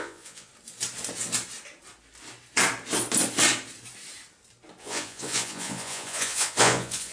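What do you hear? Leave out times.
Packing tape and cardboard being cut and torn open on a parcel by hand: irregular rips and scrapes in several bursts, over a steady low hum.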